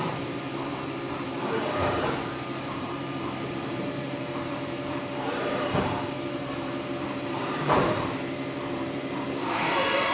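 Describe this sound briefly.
Haas VF-4 CNC vertical machining center running a program.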